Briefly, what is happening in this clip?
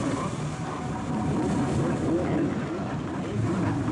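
Jet ski engines revving up and down as a rider spins his craft in tight circles.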